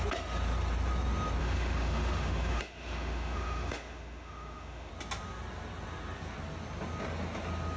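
Four short, sharp metallic knocks as the installation plate and cylinder sleeves are set into a heated aluminium Ford Coyote engine block; the first knock is the loudest. Under them is a steady low shop hum, which drops away about two and a half seconds in, and a faint repeating beep.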